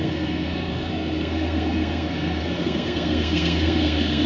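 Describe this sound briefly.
Siemens Desiro diesel multiple unit standing with its engine idling: a steady low hum.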